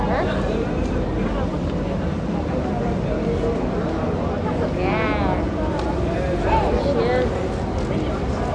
Ermou, Athina, Greece - Monastiraki Sounds
Sounds located at the heart of Athens, during a Friday night, when the night life is just beginning.